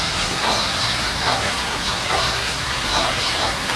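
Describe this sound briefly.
Steady rain with birds calling through it in many short, frequent calls.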